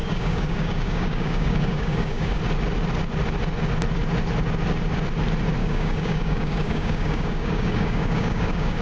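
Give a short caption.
Steady road noise of a car cruising at highway speed, heard inside the cabin.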